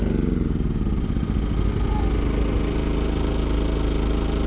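Westinghouse iGen2500 inverter generator switched off, its engine winding down with falling pitch over about the first second, while a second portable generator keeps running steadily.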